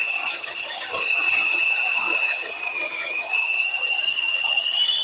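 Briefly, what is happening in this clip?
A power tool's motor running with a steady high-pitched whine over a rough cutting noise, taking material off a part of a DeWalt DCS573 circular saw to bring it back in line.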